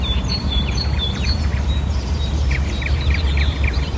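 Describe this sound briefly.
Several songbirds singing in a mixed chorus of chirps, warbles and rapid trills, over a steady low rumble.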